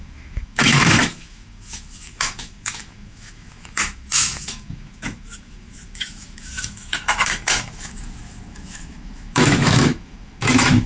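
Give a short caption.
Hard plastic Lego Duplo pieces being handled and pressed together: curved tube sections and block frames clacking and knocking, several sharper clacks with smaller ticks and rattles between.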